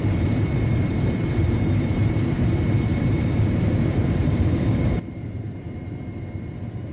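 CLAAS Lexion 8800 combine harvester running while emptying its grain tank, augers moving grain: a loud steady drone with a faint high whine. About five seconds in it cuts suddenly to a quieter, muffled hum of the combine heard inside the cab.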